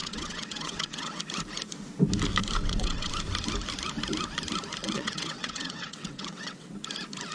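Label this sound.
fishing reel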